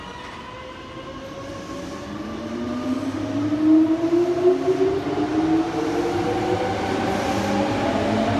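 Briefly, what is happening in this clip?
Red Meitetsu electric trainset 214F pulling out of a subway platform.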